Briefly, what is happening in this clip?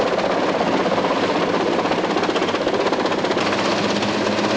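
Gandini Chipper Energy 50-75 drum chipper running under load, chipping branches and logs fed by a grapple: a dense, continuous clatter of wood being cut, over a steady engine drone.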